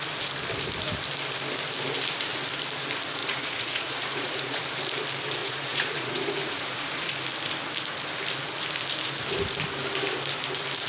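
Steady rain falling on a concrete yard and a tiled roof.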